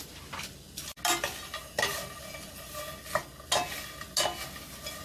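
Two wooden spatulas scraping and knocking against a stainless steel frying pan as dried anchovies are stir-fried in canola oil. It starts abruptly a little over a second in, with sharp knocks every half second or so.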